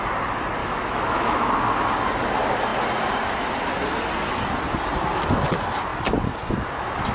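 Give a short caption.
Steady outdoor traffic and car noise.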